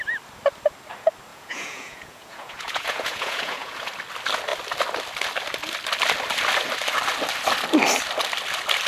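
A dog splashing through wet mud and shallow water, a dense, irregular patter of splashes that sets in about two and a half seconds in and carries on. A few short high cries come near the start.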